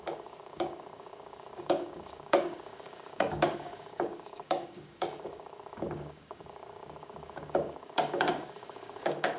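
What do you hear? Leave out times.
Irregular clicks and knocks of hands working a drill's plastic keyless chuck and the parts of a homemade wooden lathe, over a steady hum.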